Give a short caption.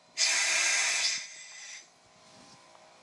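Compressed air blowing through the drained water lines and hissing out of a bathtub spout, purging the last of the water.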